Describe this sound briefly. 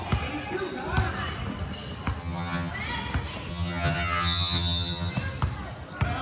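A basketball dribbled on a hardwood gym floor: repeated echoing thuds at an uneven pace, with short sneaker squeaks and the voices of players and onlookers in the large hall.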